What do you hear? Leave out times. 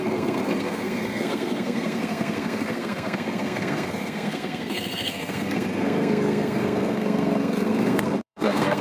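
Auto-rickshaw engine running while riding, heard from inside the open cabin as a steady rattling drone.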